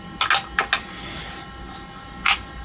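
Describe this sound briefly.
Scattered metal clicks and knocks as a gravity-feed spray gun is handled and worked on at its nozzle end.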